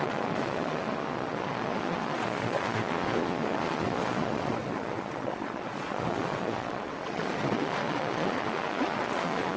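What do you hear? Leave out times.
Ocean surf.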